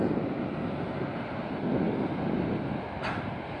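Wind rumbling on the microphone over the steady rush of a wide, fast-flowing river.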